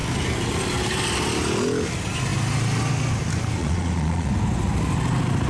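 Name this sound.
motorcycle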